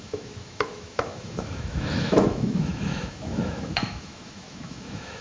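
Light taps of a knocker rod on a planer knife in the cutterhead of a Makita 2040 planer, nudging the knife to set its projection: four soft clicks about half a second apart, then faint scraping and handling noise with a couple more clicks.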